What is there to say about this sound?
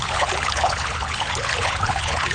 Soundscapes > Nature
r18 babbling brook
Field recording. Babbling brook in North Georgia, United States. Recorded April 7th, 2025, using iPhone 11, version 16.2, and Voice Memos application--no other microphones, mufflers, or modification or edits. Pure nature, pure sound.
babbling, brook, creek, flowing, gurgle, stream, trickle